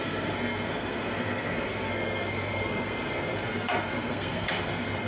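Air fryer running with a steady fan hum and a thin high whine. Two short clicks about three and a half and four and a half seconds in.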